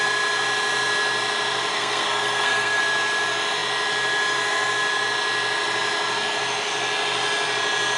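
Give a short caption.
Electric car polisher running steadily against paintwork, a high motor whine with a constant pitch.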